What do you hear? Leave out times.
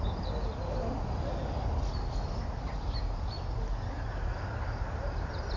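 Outdoor ambience.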